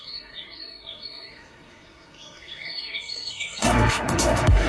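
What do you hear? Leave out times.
A chorus of small birds chirping and twittering: many short high calls, overlapping densely, thinning out briefly a few times.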